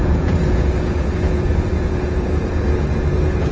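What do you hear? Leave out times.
Cabin noise on the upper deck of a Wright Electroliner battery-electric double-decker bus under way: a steady low rumble with a constant hum, and a few light rattles and clicks scattered through it.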